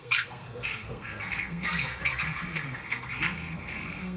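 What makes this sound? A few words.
crow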